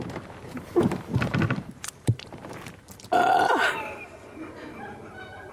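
A person making short wordless vocal noises, mixed with a few sharp knocks, with a louder voiced sound that falls in pitch about three and a half seconds in.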